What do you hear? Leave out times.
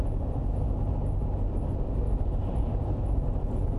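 Steady rumble of road and engine noise inside the cabin of a Mitsubishi Pajero Sport driving at highway speed.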